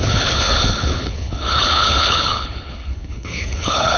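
A man's breathing close to the microphone: three soft, hissy breaths about a second and a half apart.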